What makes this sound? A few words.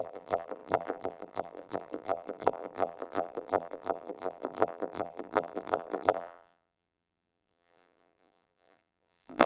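hand saw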